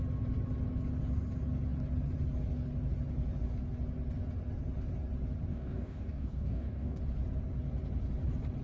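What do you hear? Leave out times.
Steady drone of a Scania double-decker coach's engine and tyres, heard from inside the upper deck as it cruises along the highway.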